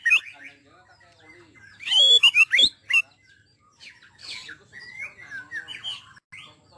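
White-rumped shama singing: two loud bursts of quick, rich whistled phrases with sharp sweeping notes, at the start and again about two seconds in, followed by softer, varied notes.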